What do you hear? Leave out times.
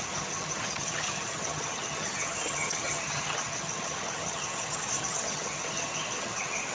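Insects droning steadily at a high pitch.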